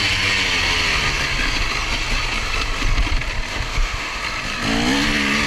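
KTM 250 EXC two-stroke enduro engine on the move: revving at the start, then backed off for a few seconds under rushing wind noise and low thumps, then opened up again with a rising pitch near the end.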